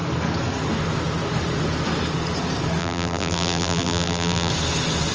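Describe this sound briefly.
Mung dal boiling in a kadai on a gas burner: a steady bubbling and hiss.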